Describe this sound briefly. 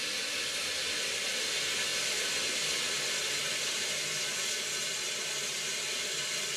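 Steam hissing steadily from the Mount Washington Cog Railway steam locomotive Waumbek No. 9 as it stands, with no exhaust beat.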